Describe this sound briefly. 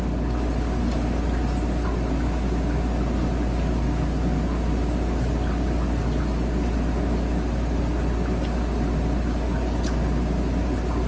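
Steady low rumbling hum that does not change, with a few faint ticks over it.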